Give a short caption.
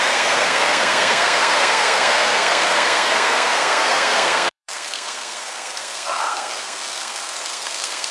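River rapids, a loud steady rush of white water over rocks.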